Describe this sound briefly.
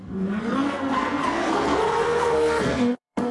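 Sports car engine revving hard as the car accelerates.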